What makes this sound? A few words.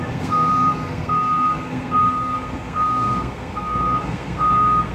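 warning beeper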